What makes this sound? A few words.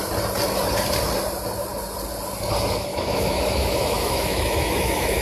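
vehicle engine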